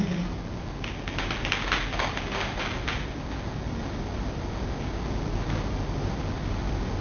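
A run of light, irregular clicks and taps lasting about two seconds, then steady room hiss.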